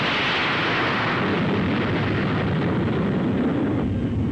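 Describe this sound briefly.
Jet aircraft engines at takeoff power.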